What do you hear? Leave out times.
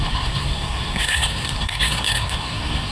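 Gloved hands scraping and raking loose soil away from the edges of a buried flat grave marker, in several short scratchy bursts.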